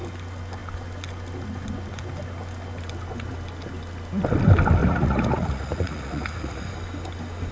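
Muffled underwater camera audio: a steady low hum, broken about halfway through by a burst of bubbling that lasts a second and a half, typical of a scuba diver exhaling through the regulator.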